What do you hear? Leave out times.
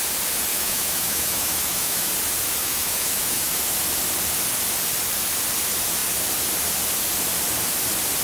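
Steady loud hiss of compressed air from a paint spray gun in a spray booth, unbroken throughout.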